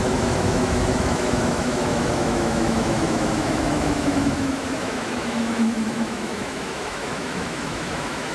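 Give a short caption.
Montreal Metro Azur rubber-tyred train pulling into the station, its motor whine falling in pitch as it brakes to a stop.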